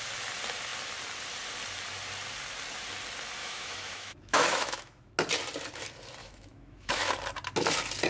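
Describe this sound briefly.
Small freshwater clams stir-fried in a wok: the ladle scrapes and the shells clatter over a steady sizzle.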